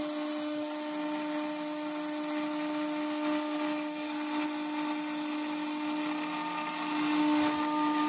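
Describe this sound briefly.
CNC router spindle at 18,000 rpm with a single-flute carbide end mill milling aluminium plate: a steady high whine over a hissing cutting noise.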